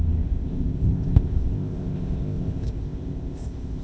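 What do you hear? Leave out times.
Straight-piped V8 exhaust of a Chevy Silverado Trail Boss with the muffler and flapper valve deleted, heard from inside the cab as the truck accelerates.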